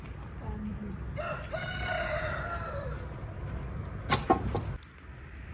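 A rooster crowing once, a single call of about two seconds that falls in pitch at the end. A couple of sharp knocks follow, louder than the crow, over a steady low background noise that drops away suddenly.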